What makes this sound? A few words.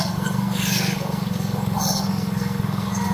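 bird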